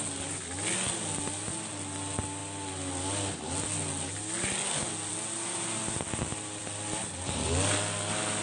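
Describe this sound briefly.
Husqvarna 542RBS backpack brush cutter's 42cc two-stroke engine running at high speed while its 2.4 mm nylon trimmer line cuts thick, tall grass. The engine pitch sags and recovers again and again as the line loads up in the grass, with brief swishes as it tears through.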